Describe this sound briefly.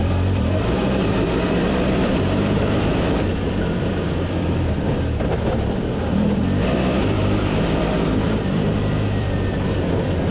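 Honda Talon side-by-side heard from on board while driving a dirt trail: the engine runs steadily under load, its pitch rising and falling with the throttle over road noise.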